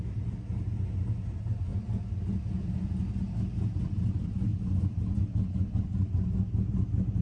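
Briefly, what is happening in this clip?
Cammed 5.3-litre V8 (Brian Tooley Racing cam) of a 2005 GMC Sierra idling steadily.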